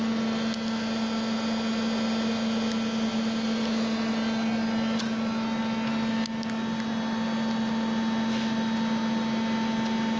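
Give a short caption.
TOS Teach-In lathe running with coolant flowing over the tool.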